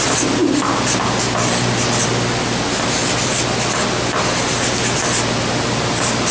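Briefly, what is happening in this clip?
Marker pen writing on a paper flip chart pad: faint, short scratchy strokes coming in irregular bursts, with a few light ticks.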